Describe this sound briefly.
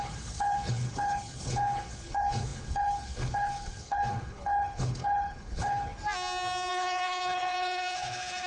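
Steam locomotive hauling a heavy loaded train.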